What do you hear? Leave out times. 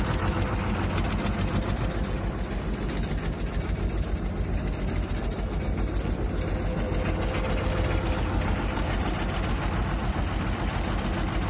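Ingersoll Rand SD-110D road roller's diesel engine running.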